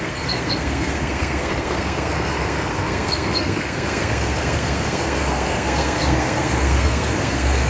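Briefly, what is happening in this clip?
Small stream rushing and splashing over rocks in small cascades.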